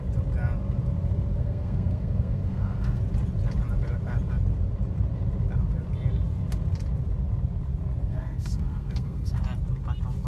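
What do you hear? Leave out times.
Steady low rumble of a car's engine and tyres heard from inside the cabin while driving along a street.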